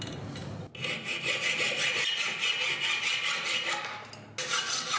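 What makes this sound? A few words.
hacksaw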